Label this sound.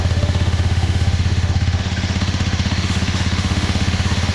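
motorcycle engine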